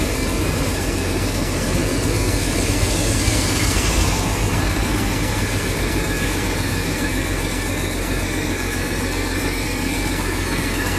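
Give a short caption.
Bus diesel engine idling steadily.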